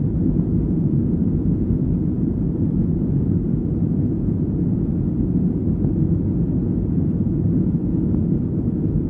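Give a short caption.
Boeing 737-900ER's CFM56-7B turbofan engines at take-off thrust, heard from inside the cabin as a steady low rumble with rushing air. It runs through lift-off and into the climb.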